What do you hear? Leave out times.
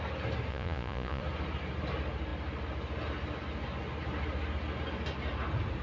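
Kobelco crawler excavator's diesel engine running steadily as it works, with a few scattered clanks and knocks of steel and rock.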